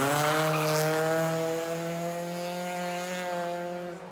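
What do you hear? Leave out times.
A drift car's engine revving hard.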